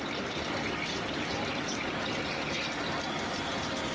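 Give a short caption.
HZ500 CNC drilling machine drilling into a metal workpiece: a steady, even mechanical noise from the spindle and the cut.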